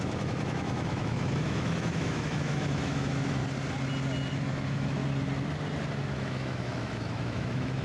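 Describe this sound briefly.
Several motorcycle engines, sidecar outfits among them, running steadily at low revs as they ride slowly by, with voices in the background.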